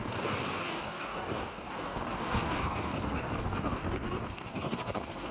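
Granular nitrogen fertilizer pouring from a sack into the red plastic hopper of a 500-litre fertilizer spreader: a steady rushing hiss of granules running into the hopper.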